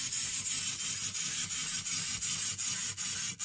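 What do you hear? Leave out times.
Clockwork motor of a plastic wind-up toy dog whirring as its spring unwinds and it walks across a wooden table.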